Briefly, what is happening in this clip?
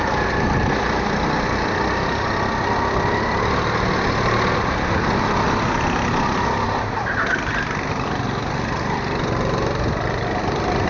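Go-kart engine running under load, its pitch rising and falling over and over as it speeds up and slows.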